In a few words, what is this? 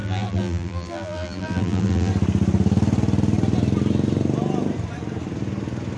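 vehicle engine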